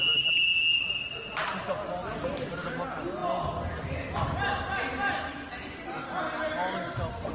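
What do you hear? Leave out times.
Basketballs bouncing on a gym floor and players' shoes on the court during a basketball game, with players and spectators shouting, echoing in the gym.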